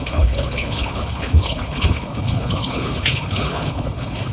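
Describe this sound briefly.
Kitchen faucet running steadily into the sink while hands are washed under the stream, with a few light knocks.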